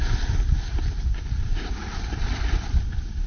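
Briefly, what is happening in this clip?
Wind buffeting the microphone of a camera skiing fast downhill, a steady low rumble.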